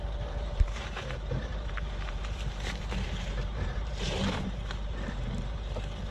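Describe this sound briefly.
Range Rover L322's 3.6 TDV8 diesel engine running at low speed as the vehicle crawls down a sandstone rock step, with a few knocks and scrapes of tyres and underbody on rock.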